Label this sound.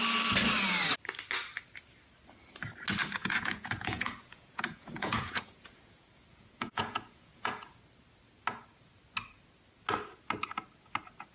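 cordless drill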